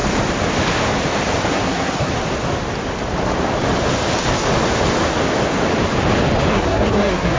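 Wind buffeting the microphone, a steady rushing noise that grows a little louder near the end.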